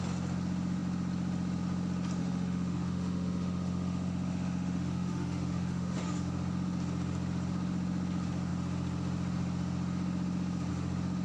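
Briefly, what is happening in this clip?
Diesel engine of heavy construction machinery idling steadily at one constant speed, with a few faint metallic clinks now and then.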